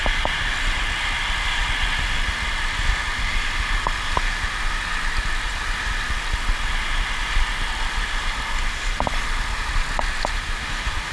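Steady low rumble and hiss of a bicycle rolling along a paved trail, with wind on the microphone. A few short sharp clicks or rattles come in small clusters near the start, about four seconds in, and near the end.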